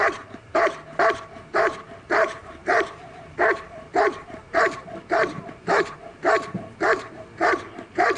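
Belgian Malinois barking at a still protection-work helper in a guard-and-bark, an even run of sharp barks at about two a second.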